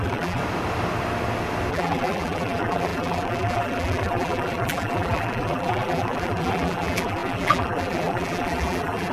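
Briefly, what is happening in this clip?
Sharp VH3 milling machine running with its horizontal spindle turning.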